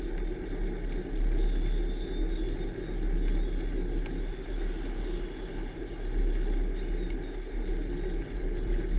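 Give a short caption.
Steady wind rushing over the microphone of a bicycle-mounted camera, mixed with tyre and road noise from riding a rough highway shoulder.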